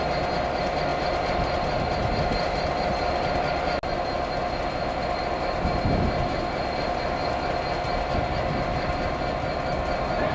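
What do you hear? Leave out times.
Passenger train running at speed, heard from inside the carriage.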